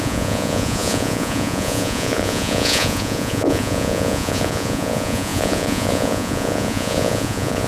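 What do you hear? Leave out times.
Kitten purring loudly and continuously while being petted, a motorboat-like rumble pulsing evenly with its breathing.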